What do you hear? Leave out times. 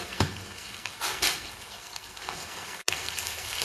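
Masala- and flour-coated prawns deep-frying in hot oil in an aluminium kadai.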